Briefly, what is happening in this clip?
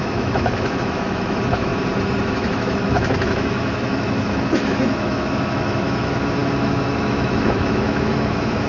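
Inside a Neoplan N4020 city bus under way: its MAN D0826 six-cylinder diesel runs steadily under load together with road and drive noise.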